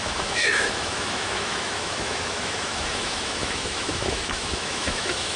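Hiker's footsteps on a loose-rock trail, with a few scuffs and knocks of stone underfoot between about three and a half and five seconds in, over a steady rushing noise. A short hiss sounds about half a second in.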